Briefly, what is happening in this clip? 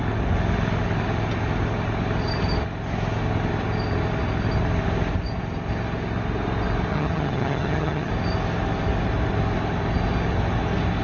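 Petrol engine of a 7.25-inch gauge miniature Victorian Railways T Class locomotive running steadily as it hauls the ride, with wheels rolling on the rails.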